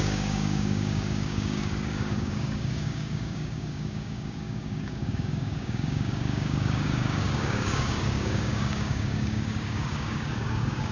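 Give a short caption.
Motor vehicles passing one after another, with a steady engine hum underneath.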